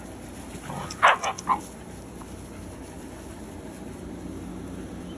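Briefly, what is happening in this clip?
Sheepadoodle puppies barking.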